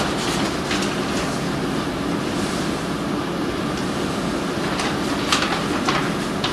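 Paper rustling and crackling as a large folded document is handled and unfolded, in short bursts about half a second in and again near the end, over a steady background noise.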